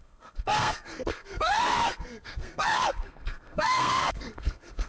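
A man screaming while being chased on foot: loud, high-pitched yells that rise and fall, about one a second, starting just under half a second in.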